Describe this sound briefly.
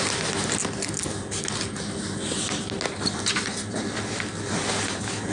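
Pen scratching on paper and sheets rustling on a clipboard.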